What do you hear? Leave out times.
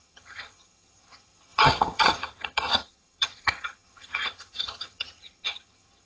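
Stiff paper and cardstock pieces of a paper toy being handled and pressed together, close to the microphone: irregular crisp crinkles, scrapes and light taps.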